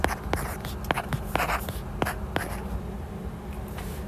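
A stylus tapping and scratching on a tablet screen while writing short letters and bond lines by hand: a quick run of light taps and brief strokes, thinning out over the last second or so.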